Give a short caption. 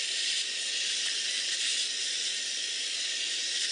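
Backpacking stove burner hissing steadily while it melts snow for water, with a few brief rustles of nylon sleeping-bag fabric.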